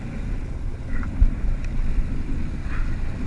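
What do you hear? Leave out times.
Steady low rumble of wind buffeting the microphone over a boat's engine running, with a few faint short chirps.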